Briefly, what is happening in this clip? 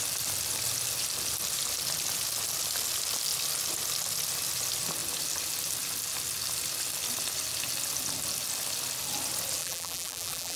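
Flour-coated chicken pieces deep-frying in hot ghee: a steady crackling sizzle that grows a little louder as more pieces go into the pot.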